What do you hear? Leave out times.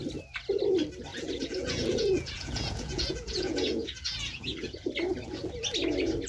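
Many pigeons and doves cooing over one another, the low coos repeating without a break, with small finches chirping high above them.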